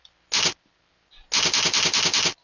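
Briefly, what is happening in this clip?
Computer keyboard being typed on: quick runs of keystrokes in several bursts, with short pauses between them.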